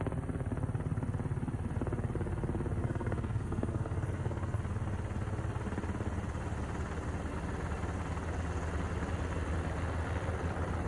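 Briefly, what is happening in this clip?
Firefighting helicopter flying low overhead with a water bucket slung on a long line: a steady, loud rotor beat and engine drone throughout.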